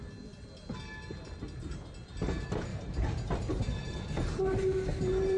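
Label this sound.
steam locomotive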